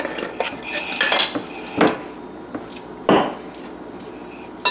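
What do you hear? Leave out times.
Irregular knocks and clatter of a wooden masher against a glass mixing bowl as bananas are mashed.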